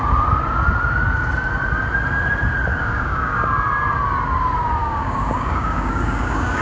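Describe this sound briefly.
Fire engine siren on a slow wail.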